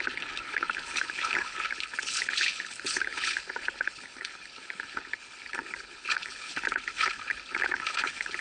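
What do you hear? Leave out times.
Mountain bike being ridden over a rough forest trail: a continuous clatter of rapid clicks and knocks from the bike rattling and its tyres on dirt and leaf litter.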